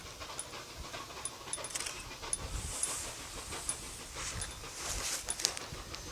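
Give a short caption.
Exhaust beats of two QJ-class 2-10-2 steam locomotives double-heading a heavy freight up a steep grade: a fast, even chuffing from the pair working hard, over a low rumble.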